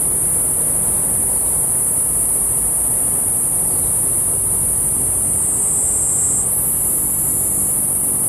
走 ‧ 讀桃米 人文空間, Taomi Ln., Puli Township - Insect sounds
Insect sounds
Zoom H2n MS+XY